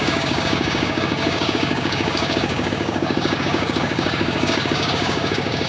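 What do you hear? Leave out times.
Engine-driven homemade circular saw bench running steadily, its large blade cutting lengths of wood for roof rafters.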